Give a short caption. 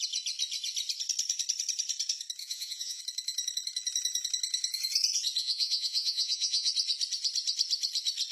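A Fischer's lovebird singing its long ngekek: a continuous, rapid, high-pitched chatter that runs almost without pause.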